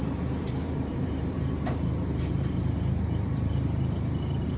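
Steady low mechanical hum, with a few faint clicks about halfway through.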